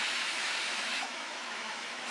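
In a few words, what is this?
noodle slurping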